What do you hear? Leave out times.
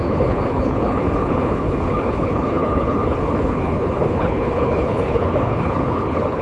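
Rolls-Royce Trent XWB turbofans of a taxiing Airbus A350-900 running at idle, heard at a distance: a steady rumble with a whine held at a few fixed pitches. Faint high chirps come and go over it.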